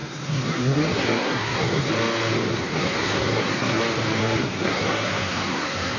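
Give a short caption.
Turbocharged Honda S2000 four-cylinder engine, swapped into a CRX and still un-tuned, idling steadily through its loud exhaust.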